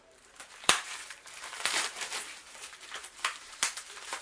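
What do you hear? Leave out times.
Plastic shrink-wrap being peeled off a Blu-ray case and crinkled in the hands.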